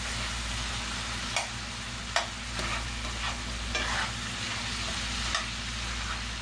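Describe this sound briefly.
Pork and Cajun smoked sausage with onions sizzling in a cast-iron Dutch oven, with a metal spoon scraping and clicking irregularly against the pot as the food is stirred. The meat is starting to brown on the bottom of the pot.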